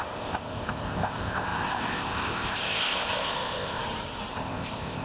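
Truck driving along, heard from inside the cab: steady engine and road noise with some wind.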